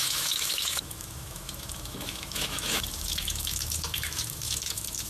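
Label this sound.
frying food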